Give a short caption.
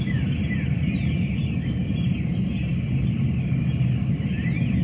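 A dense outdoor chorus of many short, high chirping calls, overlapping and continuous, over a steady low rumble.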